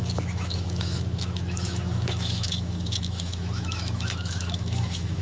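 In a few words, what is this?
engine parts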